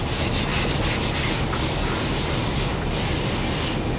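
Whiteboard eraser rubbing across a whiteboard in quick, repeated back-and-forth strokes.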